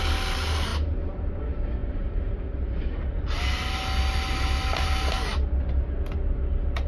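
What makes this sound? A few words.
electric screwdriver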